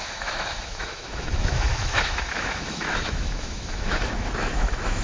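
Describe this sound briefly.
Wind buffeting the camera's microphone during a fast ski descent, with the hiss and scrape of skis running over groomed snow, rising in several louder rushes.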